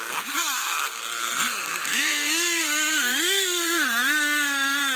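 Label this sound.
chainsaw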